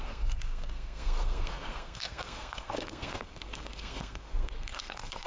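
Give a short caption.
Plastic packaging of a cat-paw-shaped jelly being handled and peeled open: a run of sharp, irregular crackles and crinkles.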